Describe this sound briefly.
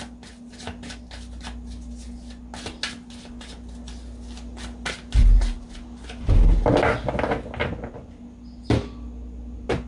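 A deck of tarot cards being shuffled by hand: many light card clicks and flicks.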